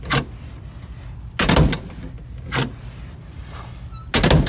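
Metal classroom door with a lever latch being opened and shut: twice a loud clatter of the door closing against its steel frame and latch, with a softer single click from the lever and latch before each.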